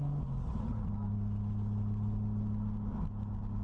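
Turbocharged Toyota 1JZ straight-six pulling the car along, heard from inside the cabin. The engine note steps down in pitch about half a second in and then holds steady, with a brief waver near the end.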